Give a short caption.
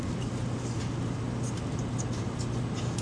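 Inside a Shinkansen bullet train carriage as it pulls out along the platform.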